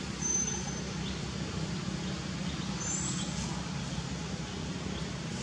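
Steady low outdoor rumble, with two brief high-pitched peeps, one about half a second in and one about three seconds in.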